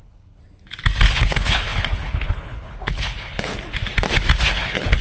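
Fireworks display: after a quieter first second, a rapid run of aerial shell bursts sets in, sharp bangs with continuous crackling between them and several louder reports.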